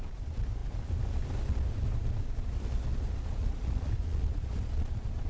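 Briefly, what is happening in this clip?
Steady low rumble of a vehicle driving along a highway: engine and road noise, with wind buffeting the microphone.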